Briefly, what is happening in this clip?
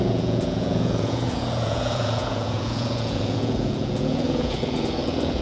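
A motor vehicle's engine idling with a steady low hum.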